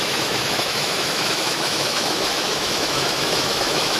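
Steady outdoor background noise, an even hiss-like rush with no distinct events.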